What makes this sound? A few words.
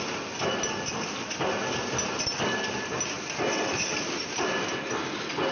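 trimming machine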